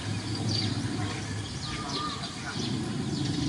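Small birds chirping, a series of short falling chirps repeated every half second or so, over a steady murmur of distant voices.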